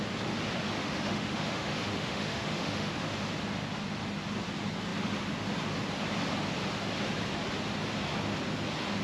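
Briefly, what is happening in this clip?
Steady rush of water as the bow of the Garinko icebreaker cuts through the sea, over the low steady hum of the ship's engines.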